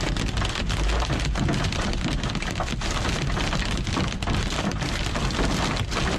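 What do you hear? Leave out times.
Heavy rain and hail pelting a car's roof and windshield, heard from inside the car: a loud, dense, steady clatter of countless small impacts.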